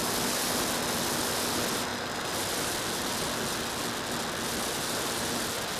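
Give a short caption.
Electric hotliner's motor and propeller running under power with a steady tone over rushing air as the plane climbs, heard from an onboard camera.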